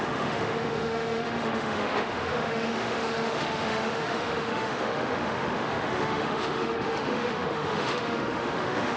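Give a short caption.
Cat 374 long-front demolition excavator with its Cat C15 diesel engine and hydraulics running steadily under load: a loud constant drone with a steady tone in it. A few sharp knocks and crunches of concrete breaking off are heard now and then.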